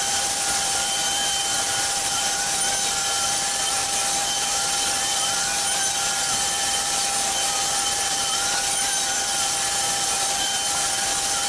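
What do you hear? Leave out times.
CNC Shark router spindle running at high speed with a steady whine while its small bit carves a pocket in a wooden door panel.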